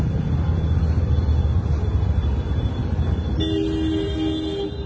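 Steady low rumble of street traffic. About three and a half seconds in, a vehicle horn sounds one steady honk of two tones for about a second and a half.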